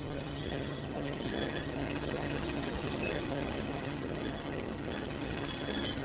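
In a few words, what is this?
train wheels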